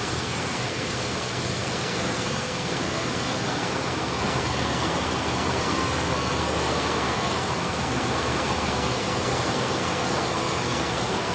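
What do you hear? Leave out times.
Steady running noise of a train and its depot train-wash machine.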